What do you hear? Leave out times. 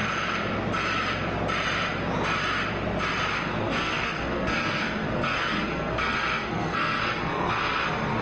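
Volvo truck's diesel engine idling.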